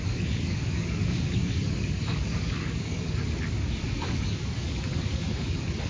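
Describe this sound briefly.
Ducks quacking a few times on a pond over a steady low rumble.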